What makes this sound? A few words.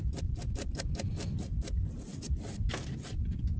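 dog claws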